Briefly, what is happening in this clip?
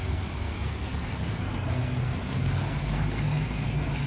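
Fountain jets splashing steadily into a stone pool, over a constant hum of road traffic.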